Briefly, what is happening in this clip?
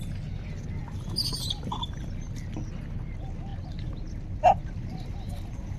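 Outdoor animal sounds over a low rumble.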